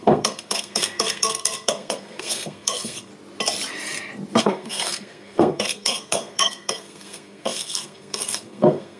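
A knife clinking and scraping against a ceramic mixing bowl in irregular strokes as it cuts water into crumbly shortcrust pastry mix to bind the dough.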